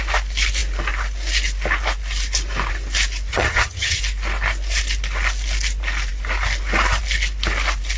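A hand in a plastic glove mixing wet raw ground-beef siomai filling with egg in it: a run of irregular squishing and crinkling strokes, several a second.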